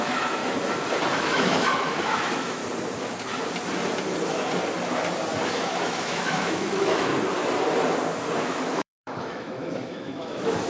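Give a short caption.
Steady hissing shop noise with a few short knocks of tools on the hood hinge.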